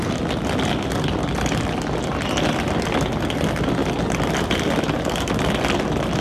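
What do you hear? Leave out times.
Small wheels of two rolling suitcases rumbling steadily over stone paving, with light clicks scattered through the rumble.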